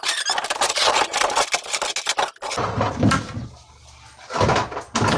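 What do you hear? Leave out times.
Plastic housing of a spin dryer squeaking and scraping as it is worked loose and lifted off the base.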